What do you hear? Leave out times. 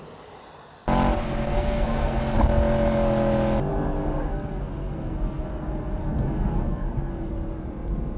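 Mercedes-Benz SLS AMG's 6.2-litre V8 engine pulling under acceleration, its pitch climbing steadily, in several edited takes that cut in and out abruptly.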